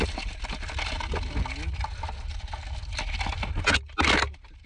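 Live blue swimming crabs clicking and scraping their shells and legs against each other and the sides of a plastic tub, over a steady low rumble. Two loud scraping rustles come around four seconds in.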